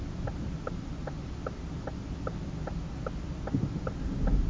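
Car's turn-signal indicator ticking steadily, about two to three clicks a second, over a low engine rumble inside the cabin. The rumble grows a little louder near the end.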